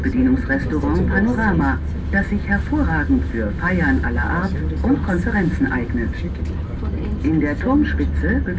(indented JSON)
{
  "title": "Unterbilk, Düsseldorf, Deutschland - Düsseldorf, Rheinturm, entrance and elevator",
  "date": "2012-11-22 14:20:00",
  "description": "Entering the Rheintower through a ticket gate and then entering the lift and moving upwards to the visitor platform. The sound of the ticket gate followed by the sounds of visitors, the sound of the elevator door and an automatic voice inside the lift.\nThis recording is part of the intermedia sound art exhibition project - sonic states\nsoundmap nrw - sonic states, social ambiences, art places and topographic field recordings",
  "latitude": "51.22",
  "longitude": "6.76",
  "altitude": "33",
  "timezone": "Europe/Berlin"
}